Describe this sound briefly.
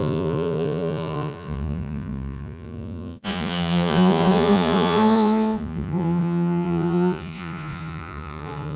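Rally cars' engines revving hard at full throttle, the pitch climbing and dropping through gear changes. Several separate car passes are cut together one after another.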